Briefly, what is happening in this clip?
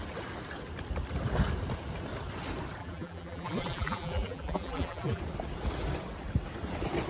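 Wind buffeting the microphone with a low rumble, over water lapping and splashing around a kayak as it is paddled.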